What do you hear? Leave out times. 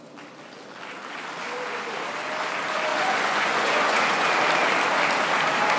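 Large audience applauding.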